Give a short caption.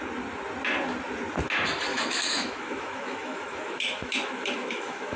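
Plastic bottle caps and a toothbrush being handled against wooden floorboards: scattered light clicks and taps.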